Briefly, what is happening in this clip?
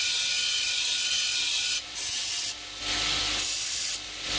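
Bench belt sander (linisher) with a 40-grit belt coming up to speed.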